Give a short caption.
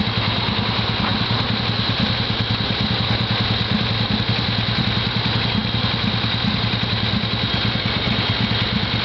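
Motorcycle engines idling.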